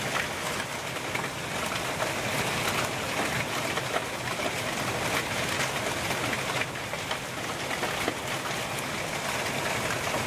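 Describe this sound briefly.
Heavy rain and hail of a hailstorm beating down: a steady, dense hiss peppered with many sharp ticks of drops and stones striking.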